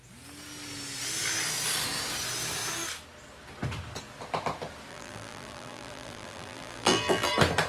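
Power tool working wood: it spins up with a rising whine and runs for about three seconds. A few knocks follow, then a second, harsher burst of about a second near the end.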